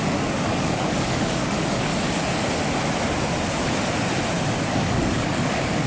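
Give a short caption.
Heavy sea surf breaking on a rocky shore: a steady, continuous rush of waves and churning white water.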